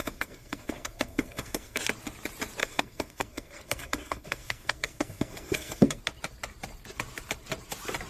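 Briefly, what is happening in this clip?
Coturnix quail pecking quickly at grain weevils and grain in a plastic feed tray: a fast, irregular run of beak taps on the plastic.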